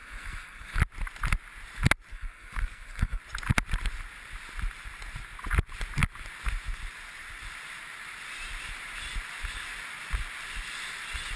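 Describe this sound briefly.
Skis hissing and scraping over packed snow, picked up by a GoPro helmet camera.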